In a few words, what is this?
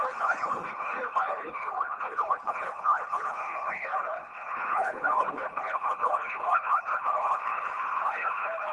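radio transceiver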